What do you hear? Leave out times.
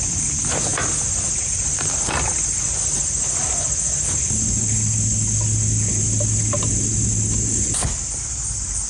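A steady, high-pitched chorus of crickets, with a few light knocks and clicks as the bicycle is turned over and rolled around.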